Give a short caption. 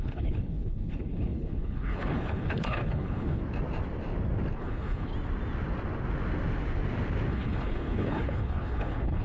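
Handling knocks and clicks on a pole-mounted action camera and paragliding harness gear.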